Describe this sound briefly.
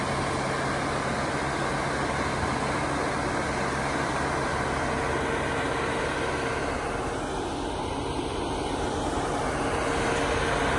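Forestry mulcher working in brush.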